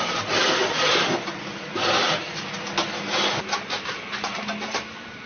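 A heavy metal fireplace insert being shoved into place, scraping over the blocks it rests on. There are a few drawn-out scrapes with small knocks between them.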